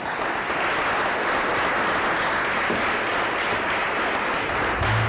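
Audience applauding: many hands clapping together, starting suddenly and holding steady.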